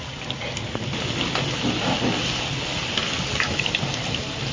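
Hot oil sizzling around gram-flour-battered pakoras deep-frying in a pan: a steady hiss with scattered small pops, a little louder from about a second in.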